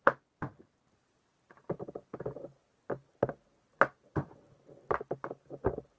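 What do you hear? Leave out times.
Hockey stick and puck on a plastic shooting surface: bursts of stickhandling.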